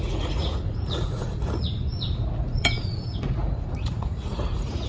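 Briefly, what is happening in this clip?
Small birds chirping over and over in short, high, falling notes. Two sharp clinks of a spoon against a bowl.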